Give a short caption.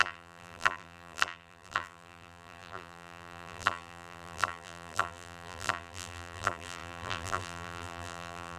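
Kitchen knife chopping green onion on a wooden cutting board: about a dozen sharp knocks of the blade on the board, irregularly spaced with short pauses between them.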